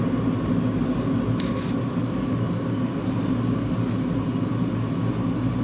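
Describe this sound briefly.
Polaris glass electric kettle heating water: a steady rushing, bubbling noise as the water comes up toward a full boil.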